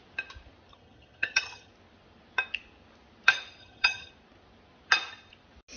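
Metal spoon clinking against a ceramic plate while tossing papaya salad: a series of sharp, ringing clinks, roughly one every second, some in quick pairs.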